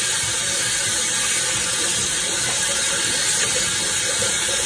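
Tap water running steadily into a stainless steel sink while hands are washed under the stream.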